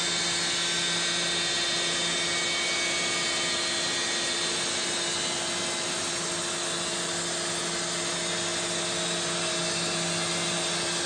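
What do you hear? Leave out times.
Horizontal band sawmill running and cutting along a large log.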